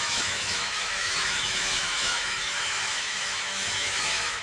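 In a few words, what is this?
plaster scraping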